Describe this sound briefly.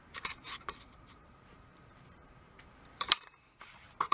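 Scattered light clicks and knocks of a small metal drum key and tools being handled and positioned at a bench grinder, in a few short clusters; the grinder is not running.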